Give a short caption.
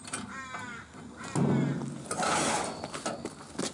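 Coleman Model 220K gas lantern's pump plunger being worked in and out to pressurize the fuel tank.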